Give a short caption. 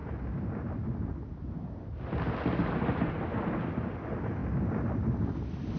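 Thunder rumbling.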